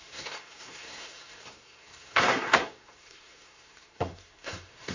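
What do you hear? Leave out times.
Clear plastic sheeting crinkling and rustling in irregular bursts as it is pulled and torn off a large stretched canvas.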